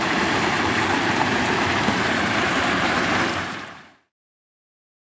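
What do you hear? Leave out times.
Water splashing from the jets of a small ornamental fountain.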